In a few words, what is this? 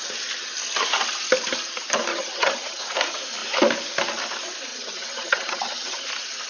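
water tap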